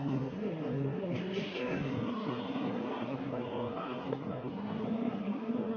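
Several DTM GT3 race cars running together on track at speed. Their engines overlap, with pitches sliding up and down as they rev and pass.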